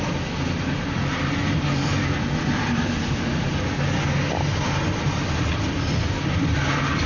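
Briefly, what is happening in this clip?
CSX freight train cars rolling past close by: a steady rumble of steel wheels on the rails.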